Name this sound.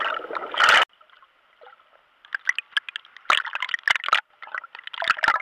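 water splashing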